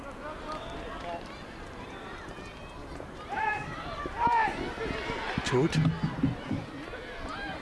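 Football players shouting to each other on the pitch during open play, with a couple of sharp ball kicks about five and a half seconds in.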